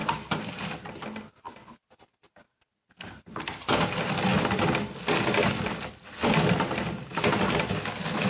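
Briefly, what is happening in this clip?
Hand-cranked rotary drum grater grinding walnuts and dried dates, the nuts crunching and rasping against the steel cutting drum. It comes in short bursts of cranking with pauses.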